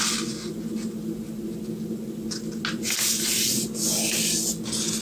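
Origami paper being folded in half and its crease pressed flat by hand: faint paper rustling and rubbing, with a few soft ticks near the middle and the rubbing strongest in the second half.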